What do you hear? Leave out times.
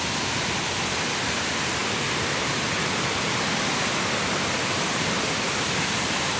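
Steady rushing of water from a waterfall.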